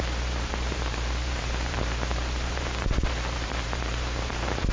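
Steady hiss and low hum of an old film soundtrack, with a few faint clicks and pops, the loudest a short cluster about three seconds in.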